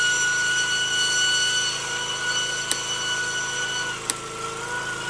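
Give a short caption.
Pressure washer running the sewer jetter.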